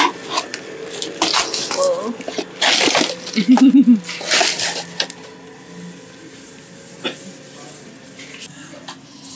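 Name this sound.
packaging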